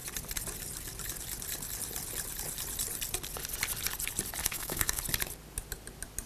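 Spoon stirring warm white sauce in a small stainless steel saucepan: a faint wet stirring sound dotted with light clicks of the spoon on the pan, thinning to a few separate taps near the end.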